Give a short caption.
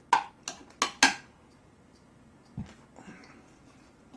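Close-up eating sounds: a metal spoon clicking and scraping against a plastic bowl.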